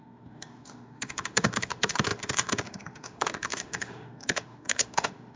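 Computer keyboard being typed on: a run of quick keystrokes starts about half a second in, comes in short bursts, and stops shortly before the end.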